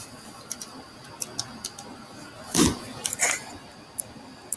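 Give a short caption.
Scattered light clicks and taps of a stylus writing on a tablet.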